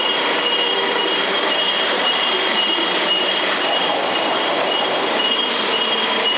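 Industrial metal-parts washing line running: a loud, steady mix of electric pump motors and mesh-conveyor machinery, with high-pitched whining tones that pulse on and off.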